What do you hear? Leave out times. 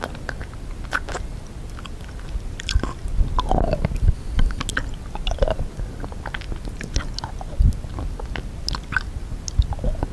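Mouth sounds of eating a hard-candy lollipop right at a microphone: scattered wet clicks, lip smacks and sucking.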